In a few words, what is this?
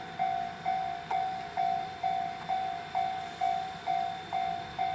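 crossing bell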